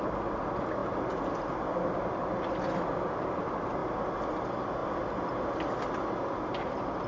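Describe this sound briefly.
Cabin sound of a 1989 Mercedes 300 TE 4MATIC's straight-six engine and drivetrain at town speed: steady engine and road noise with a faint steady whine, which the owner puts down to the rear differential, not the engine.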